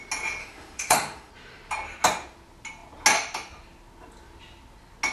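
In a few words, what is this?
spoon and dishes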